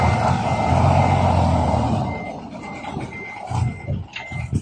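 Isuzu 10PE V10 diesel dump truck running loudly, then easing off about two seconds in, while its backup alarm beeps steadily at one pitch about three times a second. A few irregular knocks come near the end.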